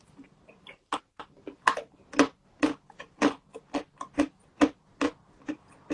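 A person crunching chalk between the teeth: sharp crisp crunches, about two to three a second, unevenly spaced.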